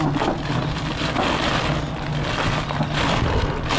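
A clear plastic bag crinkling as a hand rummages inside a biscuit tin to pull out crackers. The rustle comes in a few louder spells.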